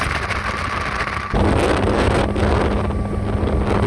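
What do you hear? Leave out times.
Motorboat running at speed, its engine hum under heavy wind buffeting on the microphone.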